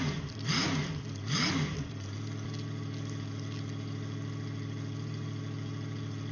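Monster truck engine revving three times in quick rise-and-fall revs, then settling into a steady idle.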